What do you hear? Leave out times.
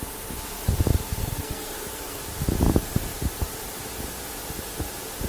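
Handling noise on a phone's microphone: a handful of dull, low thumps and rumbles at irregular intervals, over a faint steady background.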